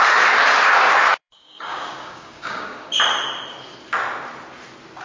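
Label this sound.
table tennis ball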